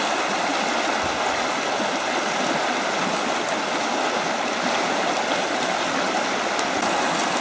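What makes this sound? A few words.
rapids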